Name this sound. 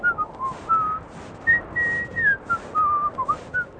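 whistling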